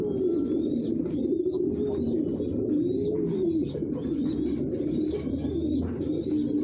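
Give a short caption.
Domestic fancy pigeons cooing continuously, several birds' rising-and-falling coos overlapping one after another, with faint high chirps among them.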